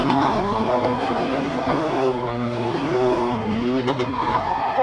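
Race pickup truck's engine revving hard as it is driven over dirt jumps on a rough truck course, its pitch repeatedly dropping and climbing again as the throttle comes off and goes back on.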